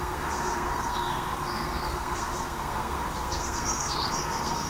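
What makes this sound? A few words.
bird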